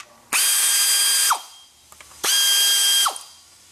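Pneumatic air ratchet running in two bursts of about a second each while backing out bolts, a steady whine that drops in pitch as the motor spins down at the end of each burst.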